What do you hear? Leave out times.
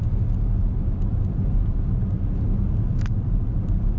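Steady low road and engine noise of a car driving on a wet road, heard from inside the cabin.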